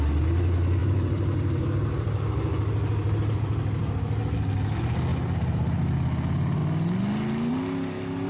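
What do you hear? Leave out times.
Big-block Chevrolet V8 in a lifted mud truck idling with a deep, steady rumble for a long stretch.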